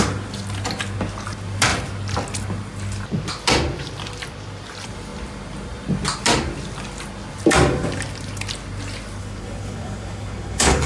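Wet slaps and thuds of marinated raw chicken pieces being handled and dropped into steel trays and a plastic crate: about six sharp ones, irregularly spaced, over a steady low hum.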